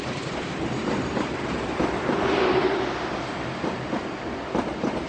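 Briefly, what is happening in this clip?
KAI CC206 diesel-electric locomotive passing at close range, its engine rumbling under a steady high squeal.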